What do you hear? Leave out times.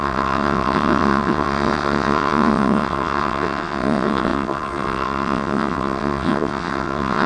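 Steady rush of air past a hang glider in flight, wind buffeting the microphone of the glider-mounted camera.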